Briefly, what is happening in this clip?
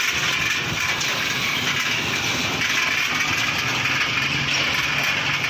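A motorcycle tricycle's engine running steadily with wind and road noise, heard by a passenger while riding.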